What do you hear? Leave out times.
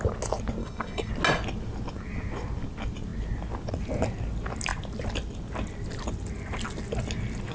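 Close-miked eating: a man chewing and biting mouthfuls of rice and curry, with many wet mouth clicks and smacks.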